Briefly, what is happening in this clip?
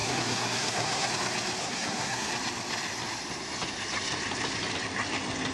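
ALCO WDM-2 diesel locomotive's 16-cylinder engine working hard with the throttle wide open under a 21-coach load, chugging louder as it approaches and passes.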